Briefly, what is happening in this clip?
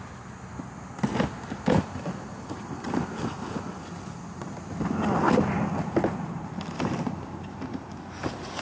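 Cardboard shipping box being opened and handled: flaps folding and scraping.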